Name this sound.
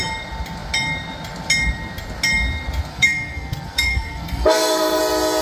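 train horn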